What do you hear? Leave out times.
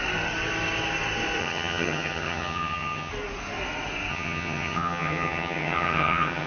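Large boatyard forklift's engine running under load as it carries a 33-foot boat.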